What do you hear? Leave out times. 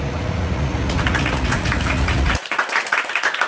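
City street traffic ambience with heavy wind rumble on the microphone and a steady hum.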